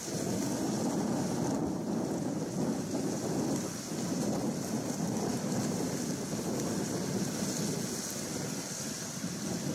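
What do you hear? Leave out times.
Wind buffeting the camera's microphone: an uneven, gusting rumble with a steady hiss above it.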